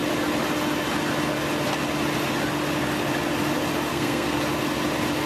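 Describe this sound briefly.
Heavy diesel machinery running steadily: the Liebherr R944C excavator and the fire apparatus working together. It is a constant drone holding one even pitch, with a wide hiss over it and no pauses.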